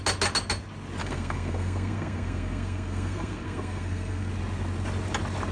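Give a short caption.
OMP TM125SA hydraulic breaker (275 kg) on a CAT 432F backhoe loader hammering its chisel into a pile of stones in four short bursts of rapid blows, with scattered lighter knocks between them. The backhoe's diesel engine runs with a steady low hum underneath.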